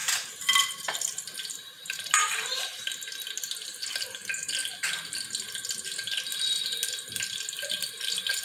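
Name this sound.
frying spices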